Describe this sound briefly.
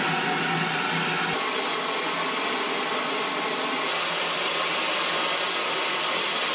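Steam hissing loudly and steadily from an LSWR T9 4-4-0 steam locomotive standing in a station, with ringing tones in the hiss.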